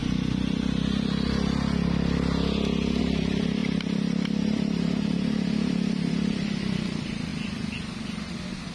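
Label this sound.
engine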